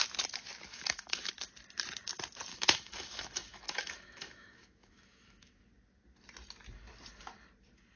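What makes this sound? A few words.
card pack wrapper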